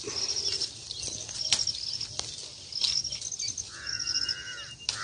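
Repeated short, high-pitched chirping, with a longer wavering call about three and a half seconds in, over a low outdoor rumble. A couple of sharp clicks are heard as the vine is handled.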